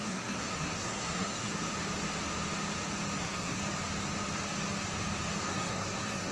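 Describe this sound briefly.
Steady machine hum: a low drone with a thin, higher whine over a hiss.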